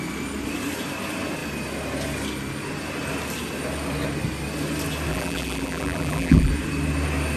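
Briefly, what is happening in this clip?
Dyson Ball Animal upright vacuum cleaner running on carpet: a steady rush of suction with a high whine over it, and a few knocks.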